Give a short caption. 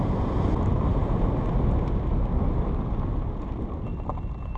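Car driving along a rough dirt track: a steady low rumble of engine and tyres.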